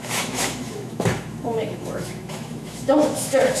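People talking over light kitchen handling noise, with one sharp knock about a second in.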